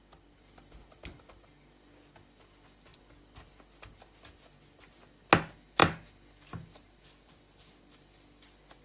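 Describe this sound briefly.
Scattered soft taps and clicks of bread dough being pressed into a dimpled pattern by hand on baking paper.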